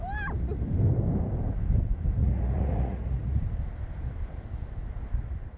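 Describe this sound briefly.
Airflow buffeting the camera's microphone during a tandem paraglider's spiral dive: a loud, steady wind rush.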